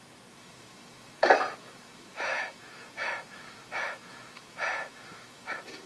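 A voice breathing hard in about six short, breathy gasps, a little under a second apart, starting about a second in.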